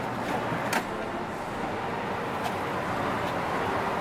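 A Humvee seat being unlatched and lifted out: one sharp click about a second in, then a few faint knocks, over a steady background rush.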